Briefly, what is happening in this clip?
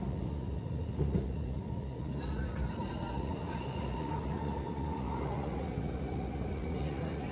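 Alstom Movia R151 metro train heard from inside the car while running between stations: a steady low rumble of wheels on rail with a steady high whine above it, and a few brief clicks.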